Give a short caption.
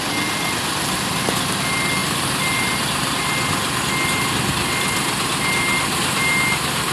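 A heavy-vehicle warning beeper sounds at a steady, even rate over diesel engines running. A few sharp metal clanks come through.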